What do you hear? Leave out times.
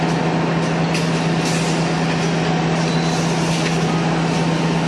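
Automatic kitchen-towel rewinding machine running: a steady low hum over the broad running noise of its rollers and paper web.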